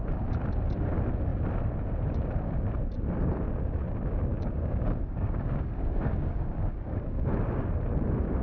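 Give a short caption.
Airflow rushing over the microphone of a #11 keychain camera riding on a Radian powered glider in flight: a loud, steady, deep rush with no clear motor whine.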